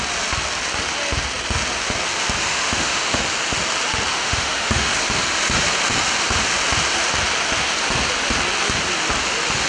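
Low-level fireworks barrage of red comets fired in quick succession: a dense, continuous crackle of many small pops over a hiss, with no single big shell burst.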